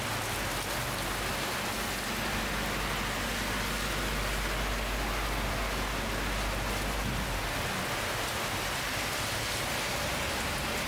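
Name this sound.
hiss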